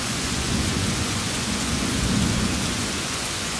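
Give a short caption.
Steady rain falling.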